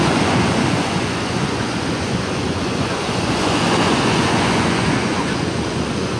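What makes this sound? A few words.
ocean surf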